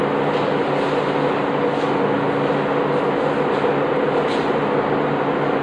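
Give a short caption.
Steady mechanical hum of a room fan running, with a few faint marker strokes on a whiteboard.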